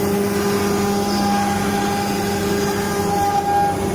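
CNC router spindle running steadily as its bit carves a wooden panel: a loud, even machine noise with a steady hum.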